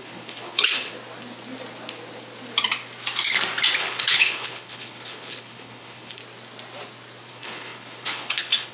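Budgerigars pecking and husking seed in plastic feed dishes: scattered sharp clicks and small rattles, busiest in the middle, with a few more near the end.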